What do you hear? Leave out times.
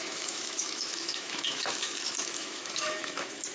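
Hot oil sizzling in a cast-iron skillet as battered, pan-fried egg pieces are lifted out with a metal slotted spatula, with scattered sharp pops and clicks. The sizzle grows quieter as the pan empties.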